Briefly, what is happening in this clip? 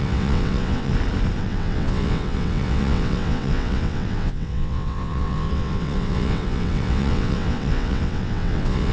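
A motorcycle engine running at a steady cruise under heavy wind rush on the microphone, heard from the rider's seat.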